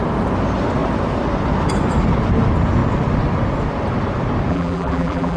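Steady low rumbling background noise with no distinct pitch, and a single short click about one and a half seconds in.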